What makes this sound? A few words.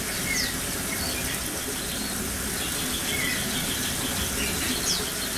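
songbirds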